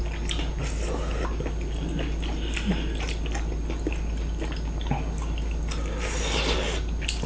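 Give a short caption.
Spoons and chopsticks clicking against ceramic bowls and an earthenware pot, with people eating hot scorched-rice porridge (nurungji) and slurping from the spoon a few times.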